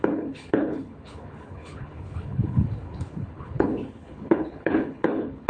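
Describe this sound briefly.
Meat cleaver chopping chicken: irregular heavy chops in clusters of several, with short pauses between them.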